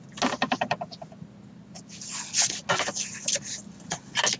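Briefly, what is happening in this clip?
Craft paper being handled and adjusted.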